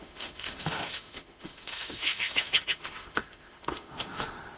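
Hands handling an LED strip, its plastic connectors and packaging: small clicks and rattles, with a denser stretch of rustling about two seconds in.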